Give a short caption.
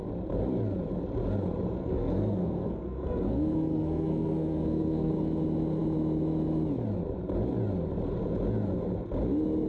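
STIHL power sweep attachment on a small engine powerhead, running its rotating brush through lawn grass to lift wood chips left by stump grinding.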